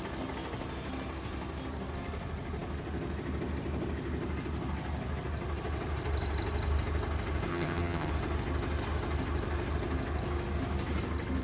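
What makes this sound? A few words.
truck engine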